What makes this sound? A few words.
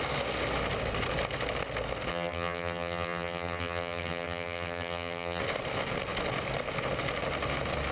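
race car engine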